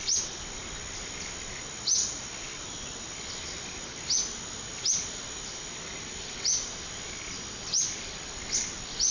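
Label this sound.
bird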